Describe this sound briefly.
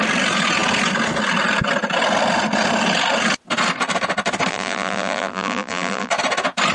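Flat steel hand file scraping across the jaws of old iron pincers: a near-continuous rasping broken by a few short pauses between strokes.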